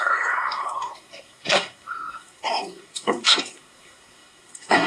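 Metal spatulas clacking and tapping against a steel flat-top griddle plate while an omelet is folded: a short rasping scrape in the first second, then several sharp separate clacks.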